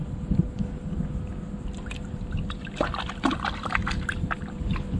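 Small splashes and trickling water from about three seconds in, as a small redfish is slipped back into the water and released by hand. A low rumble of wind on the microphone runs under it.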